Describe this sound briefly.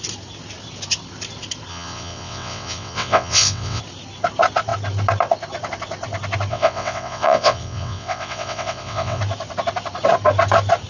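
Metal kitchen tongs clicking and scraping against a ceramic plate as cooked chicken drumsticks are pulled off the bone, in scattered sharp taps.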